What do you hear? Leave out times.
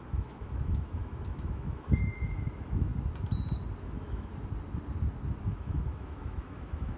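Cookware being handled on the stove as grilling begins: irregular low knocks and rumbling.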